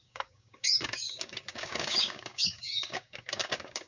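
Plastic food pouch crinkling and rustling as a hand rummages inside it, a dense run of crackles starting about a second in.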